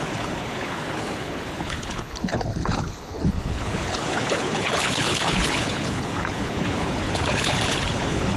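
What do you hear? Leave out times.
Wind buffeting the microphone over sea water slapping against a jet ski's hull.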